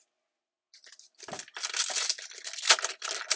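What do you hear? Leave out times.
A few light clicks.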